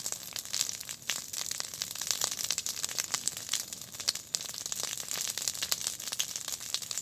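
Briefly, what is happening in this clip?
Burning vegetation in a forest fire, crackling and popping thickly and irregularly.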